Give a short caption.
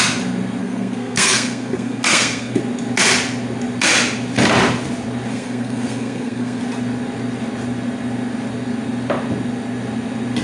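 Hand staple gun firing staples through upholstery fabric into a chair seat.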